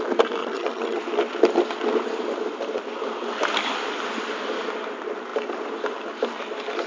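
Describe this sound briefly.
Ice hockey play heard close to the boards: skate blades scraping and carving the ice in swells, with sharp clacks of sticks and puck, over a steady buzzing hum.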